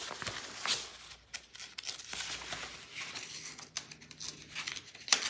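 Rustling and crinkling of a paperback book's pages as it is handled and lowered, with a louder brush of paper near the end.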